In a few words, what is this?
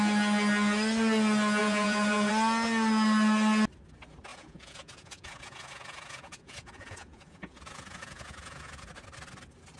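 band saw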